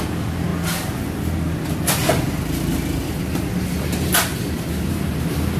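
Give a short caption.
A construction power tool running steadily, with several sharp knocks scattered through it.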